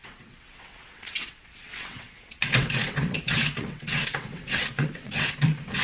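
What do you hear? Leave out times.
Ratchet wrench clicking as the nut on the snowmobile's brake disc and chain-case shaft is tightened.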